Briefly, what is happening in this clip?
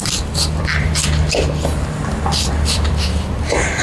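Chef's knife cutting through a red onion on a wooden cutting board: faint, irregular crisp cuts and light taps of the blade on the board.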